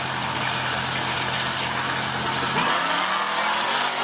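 A wheelstanding Blazer drag truck's engine held at a steady high rev on the start line, then launching about three seconds in, its note climbing as the truck pulls its front wheels up into a wheelie.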